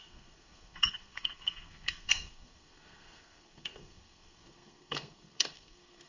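Steel axle shaft halves and a splined coupler clinking and knocking as they are handled and slid together on a table. This is the factory two-piece front axle shaft of a Jeep Wrangler JL. There are scattered sharp clicks, the loudest about two seconds in.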